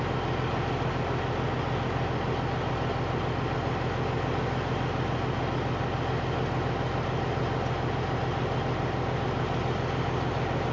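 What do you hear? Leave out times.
Caterpillar 3406B diesel in a Peterbilt 362 cabover idling steadily.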